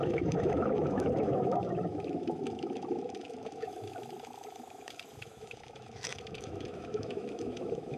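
Underwater sound of a scuba diver breathing out through the regulator: a bubbling rush, strongest for the first couple of seconds, quieter in the middle and building again near the end as the next exhalation starts. Scattered faint clicks and a steady faint hum sit underneath.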